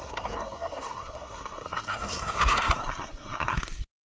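Rough, steady noise of wind and a boat on open water against the microphone, with a few loud knocks about two and a half seconds in and again just before the sound cuts off abruptly into silence about three and a half seconds in.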